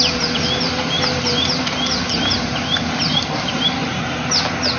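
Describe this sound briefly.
Small birds chirping rapidly and repeatedly, in quick falling notes and short upturned chirps, over a steady mechanical hum with a held tone.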